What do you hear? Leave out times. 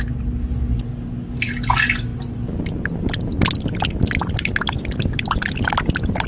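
Egg being prepared in a glass mixing bowl. First come scattered knocks and clicks.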